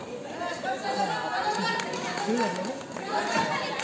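Several voices talking and calling out at once: kabaddi players and onlookers chattering around the court, with some echo from the hall.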